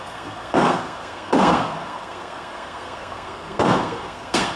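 Four gunshots on a rifle range, each a sharp crack with a short ringing tail. They come in two pairs a little under a second apart, about three seconds between the pairs, and the second shot is the loudest.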